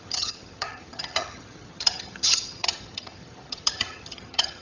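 Ratcheting wrench and steel wrenches clicking and clinking against a steel welding table as a hold-down bolt is turned. About ten irregular, sharp metallic clicks, the loudest about halfway through.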